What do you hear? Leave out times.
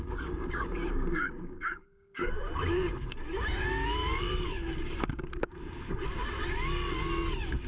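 Traxxas E-Revo RC truck's electric motor and drivetrain whining with a rough rattle from the chassis and tyres, heard from a camera mounted on the truck.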